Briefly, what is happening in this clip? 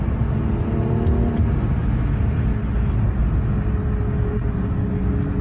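Car engine heard from inside the cabin, climbing in pitch under acceleration and dropping back at each gear change, over a steady rumble of tyres on wet pavement.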